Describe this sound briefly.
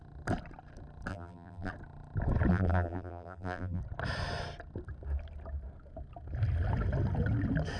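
Scuba diver breathing through a regulator underwater.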